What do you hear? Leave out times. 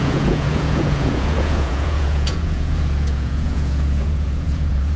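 A 4WD's engine running steadily as it drives through a flooded track.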